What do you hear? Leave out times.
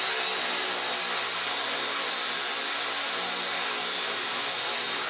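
Align T-REX 500 electric RC helicopter running up for the first time: a high whine from the motor and gears over the whoosh of the spinning rotor blades. The pitch drifts slowly up and down several times as the rotor speed wavers.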